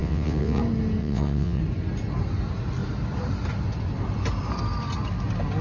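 Steady low rumble of a jet airliner's cabin as the plane taxis after landing, with a brief gliding voice-like sound about half a second in.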